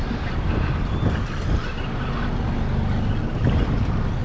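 Wind buffeting the microphone on a small boat in choppy water: a steady low rumble with water sloshing around the hull.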